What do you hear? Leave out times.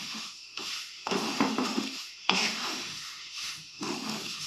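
A spatula stirs and scrapes soya keema with diced potatoes and peas around a frying pan in irregular strokes, the mixture sizzling lightly on the heat.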